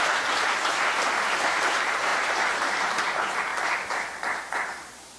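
Congregation applauding, a dense patter of many hands clapping that dies away about four and a half seconds in.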